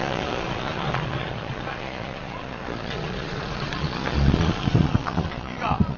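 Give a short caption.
A motor vehicle's engine running close by among the voices of a crowd.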